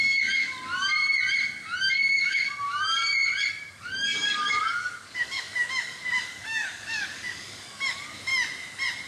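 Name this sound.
bird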